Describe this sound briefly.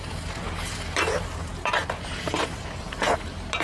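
A wooden spoon stirring squid in a clay pot, with irregular sharp clicks and knocks of the spoon against the pot.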